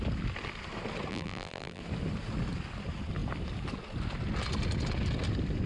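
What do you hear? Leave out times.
Wind rushing over the microphone and knobby tyres rumbling on a dirt singletrack during a fast mountain-bike descent, with scattered clicks and rattles from the bike over bumps.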